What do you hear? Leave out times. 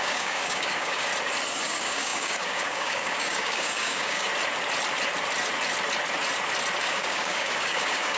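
A 5-inch gauge live-steam BR Standard Class 4 tank locomotive running on a rolling road: a fast, steady mechanical clatter of wheels and motion with steam hiss, its axle pump feeding the boiler.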